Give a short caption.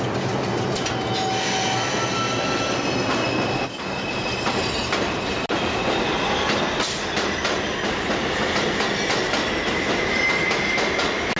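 R142 subway train pulling out and running past at close range.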